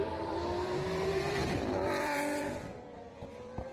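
A supercar engine accelerating hard past, its note climbing in pitch and growing louder to a peak about two seconds in, then falling away quickly as the car goes by.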